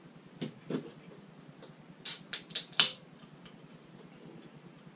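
Drink cans and small cups being handled on a table: two light knocks about half a second in, then four quick, sharp clicks close together near the middle.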